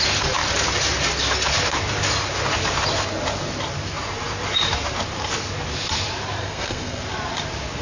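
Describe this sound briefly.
Hand tool working small wooden patches and cleats inside an old violin's top.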